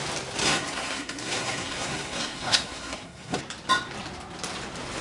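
Plastic bag rustling and crinkling as hands rummage inside it, with several sharper crackles.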